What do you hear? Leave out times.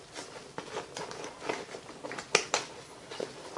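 Handling noises of an ice axe being lashed onto a nylon backpack.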